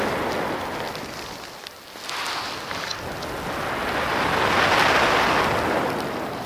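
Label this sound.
wind noise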